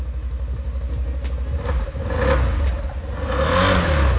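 Can-Am Outlander 1000R ATV's V-twin engine idling, blipped twice with the throttle: pitch climbs and drops back about two seconds in, then again more strongly near the end. It is a brand-new machine running just after its first start.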